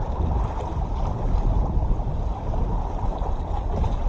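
Steady wind rumble on the microphone, with waves washing against the jetty rocks.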